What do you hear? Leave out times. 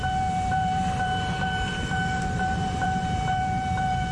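Railway level-crossing warning alarm sounding a steady, unbroken tone, which signals an approaching train, over a constant low rumble.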